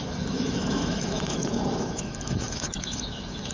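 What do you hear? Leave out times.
Handling noise from a handheld camera being swung round: faint rustling over a steady low background, with a few sharp clicks.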